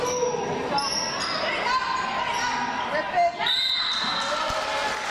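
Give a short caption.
Basketball play in a gym.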